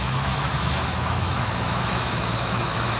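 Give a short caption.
Kubota M6040SU tractor's diesel engine running steadily under load while it drives a rotary tiller churning through dry soil.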